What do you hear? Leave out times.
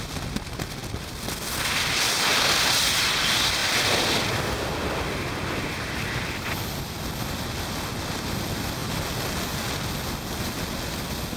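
Wind rushing over the microphone of a camera on a moving motorcycle, a steady roar of wind and road noise that swells and eases several times.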